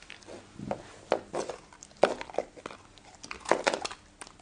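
A Samoyed biting and crunching a hard square biscuit, with a string of irregular crisp crunches. The sharpest comes about two seconds in, and another cluster comes about three and a half seconds in.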